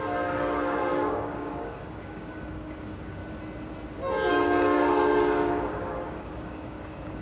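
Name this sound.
train horn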